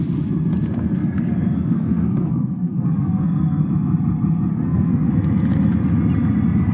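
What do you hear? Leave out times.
Traxxas TRX-4 RC crawler's stock brushed electric motor and gearbox whining as it crawls slowly over logs and brush.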